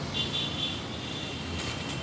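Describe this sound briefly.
Steady low machinery hum and general noise at an elevated metro rail construction site.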